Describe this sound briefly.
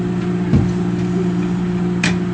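Microwave oven running with a steady hum, with a few light clicks and taps over it.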